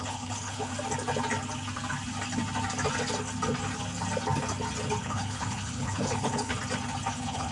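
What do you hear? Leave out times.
Aquarium water trickling and splashing, as from a filter outflow, over a steady low hum.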